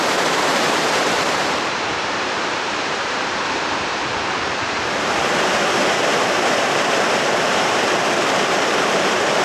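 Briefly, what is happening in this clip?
Water rushing over a waterfall and its rock cascades as a steady roar.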